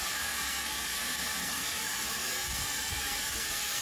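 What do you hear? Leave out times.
GWR 5700-class pannier tank steam locomotive no. 4612 drawing slowly closer: a steady hiss of steam over a low rumble.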